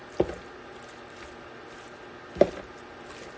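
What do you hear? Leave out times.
Spatula stirring chicken and chorizo in a stainless steel skillet, scraping the pan over a faint steady hiss.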